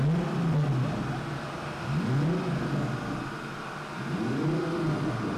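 Turbocharged VR6 engine of an Audi A3 revved three times, each rev rising and then falling in pitch over about a second.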